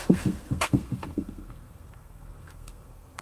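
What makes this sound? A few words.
handling noise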